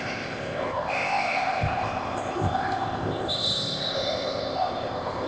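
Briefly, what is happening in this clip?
Basketball game in a large echoing gym: a ball bouncing on the hardwood court, sneakers squeaking a few times, and players and spectators calling out throughout.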